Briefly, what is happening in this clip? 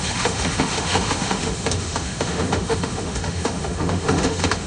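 A steel ladle scraping and clinking against a steel wok in quick, irregular strokes as pieces of khaman dhokla are tossed in a green tempering, over a steady low rumble and hiss.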